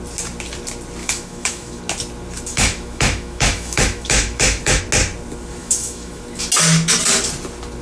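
A metal spoon knocking against a dish: about seven sharp taps in quick succession, then a louder clatter and two more knocks near the end.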